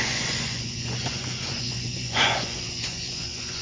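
Steady faint chirring of night insects such as crickets, with a brief breathy sound about two and a half seconds in.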